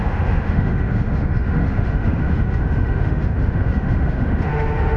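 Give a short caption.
Motorcycle engine running steadily at cruising speed, with a held engine whine over heavy wind rush on the mount-camera's microphone.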